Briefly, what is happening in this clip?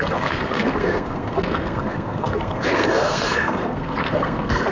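River water lapping and splashing against a kayak's hull at the waterline.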